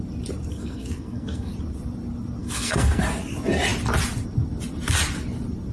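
Golden retriever moving its head and sniffing at a lemon wedge, heard as a few short, sharp noisy sounds in the second half after a quiet stretch.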